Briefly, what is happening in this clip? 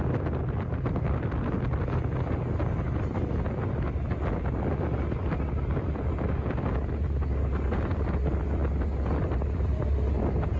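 Engine and road noise of a moving 1990s Sydney bus, heard from inside the bus.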